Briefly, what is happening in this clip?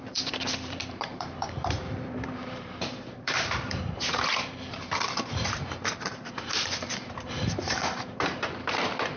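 Knocks and thuds of pie dough being worked on a wooden board and a glass pie dish being handled and set down.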